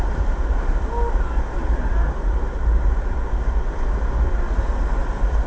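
Rushing, choppy river water around an inflatable raft, with wind buffeting the camera microphone in a steady low rumble. Faint brief voices come through about one and two seconds in.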